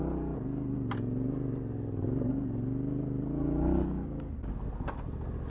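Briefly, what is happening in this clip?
Yamaha Ténéré 700's parallel-twin engine pulling under load up a steep dirt hill climb.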